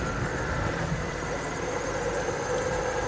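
Level crossing warning signal sounding with faint steady tones while the half-barriers start to lower, over a low rumble from cars idling at the crossing.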